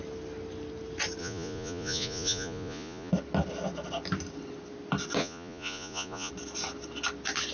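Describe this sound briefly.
Hands handling 3D-printed plastic saw parts: scattered clicks, taps and scrapes as wires are threaded and the plastic handle is fitted onto the housing.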